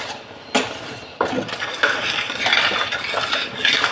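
A spoon stirring blended pepper in a stainless steel pot, with a few light knocks against the pot in the first two seconds, then soft scraping and stirring.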